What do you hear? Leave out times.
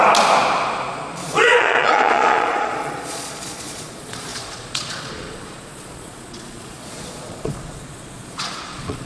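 Kendo fighters' kiai shouts echoing in a large hall.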